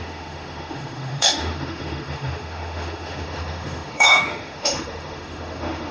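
Stainless-steel kitchen utensils clinking: three sharp metallic knocks, the loudest about four seconds in with a brief ringing tone, over a faint low hum.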